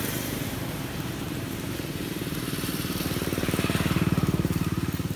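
A small engine running nearby, a low pulsing hum that grows louder about three and a half seconds in and then eases off.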